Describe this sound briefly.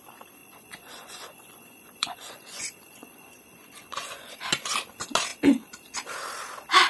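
Close-up eating sounds of spicy ramen noodles.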